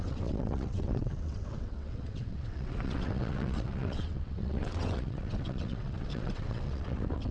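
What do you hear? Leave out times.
Wind buffeting the microphone of a mountain biker's action camera, over the rumble, rattle and knocks of a downhill mountain bike riding fast over a rough trail.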